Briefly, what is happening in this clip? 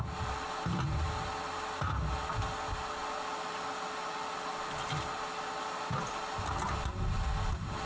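Workshop handling sounds over a steady hum: scattered knocks, clicks and low thumps of hands and tools working on an aluminium fuselage floor and its temporary cleco fasteners.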